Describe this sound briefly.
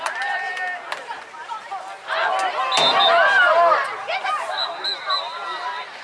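Crowd voices at a football game: spectators and sideline players talking and shouting over each other, with no clear words.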